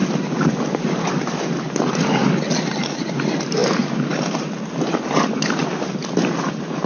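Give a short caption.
Steady hiss of flowing river water, with scattered light clicks and rustles from hands working a centerpin rod and reel while playing a hooked fish.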